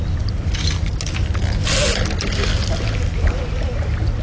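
Water splashing and sloshing as a topwater musky lure is worked at the boatside, with a brief louder splash about one and a half seconds in, over a steady low hum.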